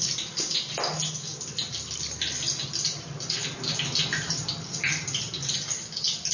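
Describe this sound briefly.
Hands squeezing and pressing a soft, sticky mash of potato and bread, giving dense, irregular wet crackling over a steady low hum.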